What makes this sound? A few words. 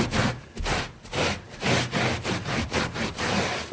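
scrubbing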